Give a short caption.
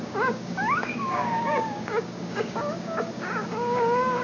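Newborn Mini Australian Shepherd puppies squeaking and whimpering.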